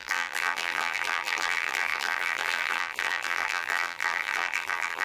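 Audience applauding: many hands clapping together, beginning abruptly a moment in and keeping up steadily.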